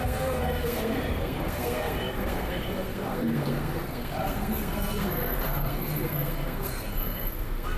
Beitou - The corner
The corner of people are preparing food
Beitou District, Taipei City, Taiwan, October 2012